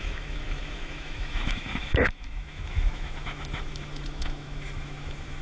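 Fishing rod and baitcasting reel handling noise as a lure is retrieved: a swish at the start, one sharp loud knock about one and a half seconds in, then light reel ticks, over a low steady hum.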